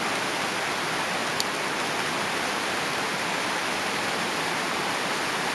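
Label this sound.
stream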